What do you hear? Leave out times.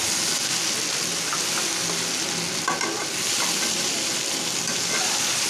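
Okra, onions and spices frying in a nonstick wok with a steady sizzle.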